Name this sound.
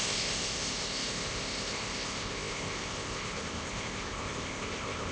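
diesel locomotive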